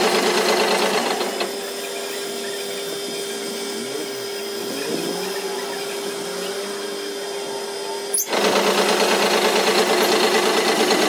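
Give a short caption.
Metal lathe running with its tool cutting on a steel tractor-trolley axle tube: a steady machine hum that abruptly grows louder and softer in stretches.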